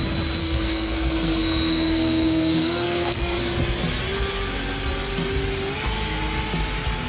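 Electric ducted fan of an E-flite 70mm F-16 radio-controlled jet whining in flight, its pitch rising in three steps. There is a single sharp click about halfway through.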